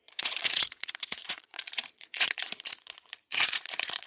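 Foil wrapper of an Upper Deck hockey card pack crinkling and tearing open in the hands, in two spells of crackling with a short pause about three seconds in.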